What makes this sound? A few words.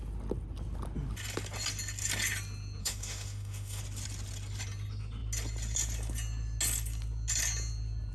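metal clinking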